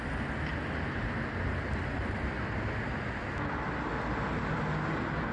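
Steady low rumble of distant city traffic, with no single vehicle standing out.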